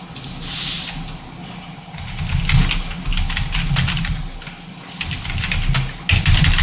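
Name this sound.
clicking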